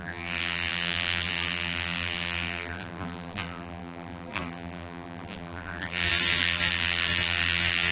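Two pulls of about two and a half seconds each on an Omega rebuildable dripping atomizer: the freshly built coil fires and the e-liquid sizzles in a steady hiss. A few light clicks come in the gap between the pulls.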